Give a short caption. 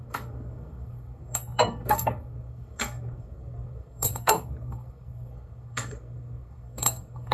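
Light clicks and clinks, about a dozen spread out, from a glass dropper and its glass bottle of body oil being handled, over a faint steady low hum.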